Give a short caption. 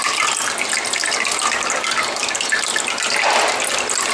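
A thin stream of water trickling and dripping steadily into a shallow ceramic water basin, a continuous run of small splashes on the water surface.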